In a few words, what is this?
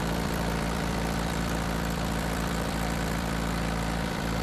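tractor engine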